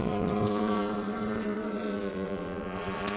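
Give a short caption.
Big Hots RC model airplane's engine and propeller droning steadily in flight, the pitch wavering slightly as it manoeuvres.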